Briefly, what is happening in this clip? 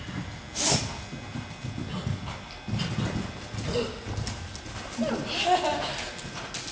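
Horse cantering on soft indoor-arena footing, its hoofbeats coming as uneven low thuds.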